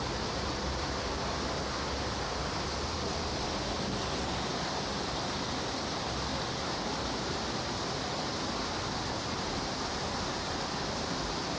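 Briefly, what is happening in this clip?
Steady rushing noise, unchanging throughout, with most of its energy in a high hiss.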